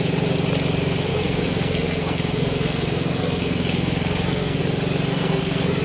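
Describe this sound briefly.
Motorcycle engine running steadily at walking pace while the bike is ridden through floodwater.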